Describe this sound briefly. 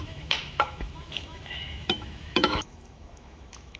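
A metal spatula scraping and clinking in a kadhai as almonds are stirred while roasting in hot ghee, over a frying sizzle.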